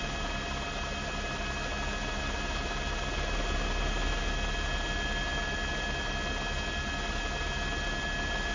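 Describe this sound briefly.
Steady drone of a news helicopter hovering, a low rumble with a high, constant turbine whine over it.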